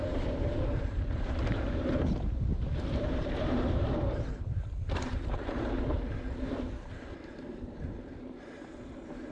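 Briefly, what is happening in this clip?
Mountain bike ridden fast down a dirt trail: wind rushing over the camera microphone and tyres rolling on hardpacked dirt.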